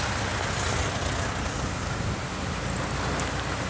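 Steady low rumble of road traffic heard from outdoors, swelling slightly about a second in.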